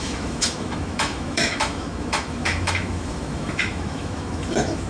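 A metal fork clicking against a dinner plate in about nine scattered light ticks while salad is picked up to eat.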